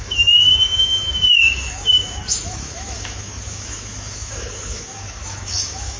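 Northern schiffornis whistling: one long, clear, slightly rising whistle lasting about a second and a half, followed at once by a short second note, over a steady high insect hiss.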